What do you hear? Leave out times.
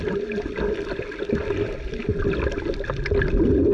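Sea water sloshing and gurgling, with a steady low hum running underneath and scattered small knocks.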